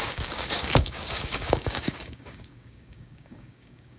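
Plastic-film-covered diamond painting canvas being lifted and folded, its protective film crinkling and rustling with a few sharp crackles, dying away a little over two seconds in.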